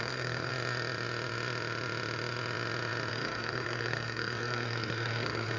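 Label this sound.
nitro engine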